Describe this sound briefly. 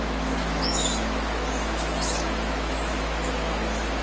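A troop of squirrel monkeys giving short, high-pitched chirps and squeaks, scattered and irregular, some sliding up or down in pitch, over a steady background hum.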